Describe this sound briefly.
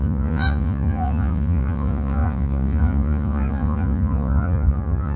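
A large flock of Canada geese honking on the water, many calls overlapping without pause, over a steady low rumble.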